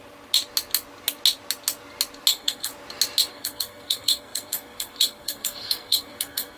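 Push-button on/off switch on a clip fan's power cord pressed over and over with a thumb, giving a rapid run of sharp plastic clicks, about four a second. The clicking shows that the switch, which had been stuck with no click, works again after tapping and penetrating oil.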